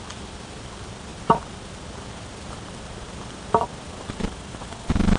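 Wooden walking stick tapping on the path every second or two, sharp single knocks, with a longer, duller thump about five seconds in.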